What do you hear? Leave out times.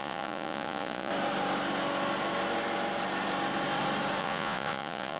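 John Deere X585 garden tractor's V-twin engine running steadily, heard from inside the tractor's cab.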